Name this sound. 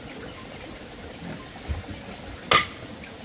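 tool strikes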